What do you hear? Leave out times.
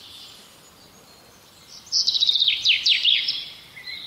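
A songbird singing.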